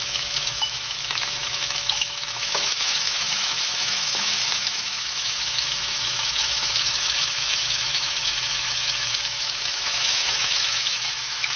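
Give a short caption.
Food frying in oil in a nonstick wok: garlic cloves sizzling in olive oil.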